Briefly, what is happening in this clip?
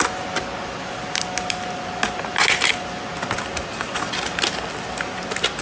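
Cardboard booster boxes being handled and a small knife slitting their plastic shrink wrap: scattered light taps and clicks.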